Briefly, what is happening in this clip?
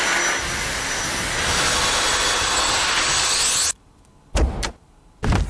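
Dyson V8 Animal cordless stick vacuum running, a steady rush of air with a faint high whine from the motor.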